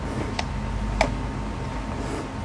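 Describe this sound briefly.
Logitech G400 gaming mouse's buttons being clicked: a few single clicks.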